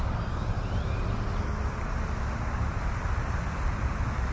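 Steady outdoor background noise with a heavy low rumble and no distinct events.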